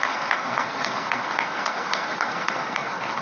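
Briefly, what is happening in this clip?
Audience applauding.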